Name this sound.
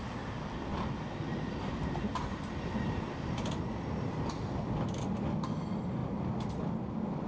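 cable car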